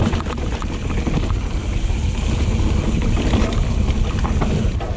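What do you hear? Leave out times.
Steel hardtail mountain bike ridden along a dirt singletrack: wind rumble on the GoPro's microphone over tyre noise and the bike rattling across bumps, with the Hope Pro 4 rear hub's freehub ticking when coasting.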